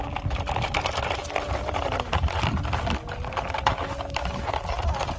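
Plastic toy dump truck dragged by a string over gravelly dirt, its wheels and body rattling and clicking continuously against the pebbles. A steady hum runs underneath.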